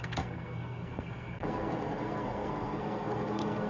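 A few light handling clicks and knocks, then about a second and a half in a ventilation fan motor starts and runs with a steady hum, with a faint high whine added near the end.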